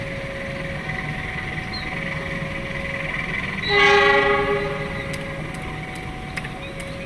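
A railway locomotive horn sounds one long blast about four seconds in, the loudest sound, its pitch sagging slightly as it fades. Behind it, a two-note warning tone alternates slowly, each note held about a second.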